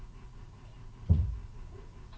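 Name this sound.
room hum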